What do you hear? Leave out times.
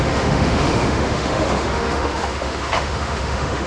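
Small sea waves washing and splashing against the rocks of a stone jetty.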